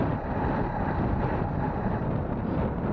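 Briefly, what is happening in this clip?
Steady wind rushing over the microphone of a camera on a moving bicycle, with a few faint clicks.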